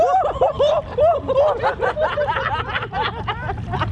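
People laughing and giggling in a quick run of short, rising-and-falling voiced bursts.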